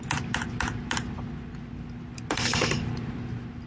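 Computer keyboard keystrokes: four separate key presses spaced about a quarter second apart in the first second, then a quick run of several keys about two and a half seconds in.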